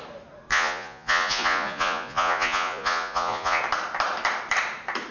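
A few people clapping by hand: uneven separate claps, sparse at first, then several a second from about a second in, thinning out near the end.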